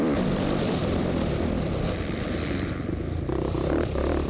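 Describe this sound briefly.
Motocross dirt bike engine heard loud and close from on the bike.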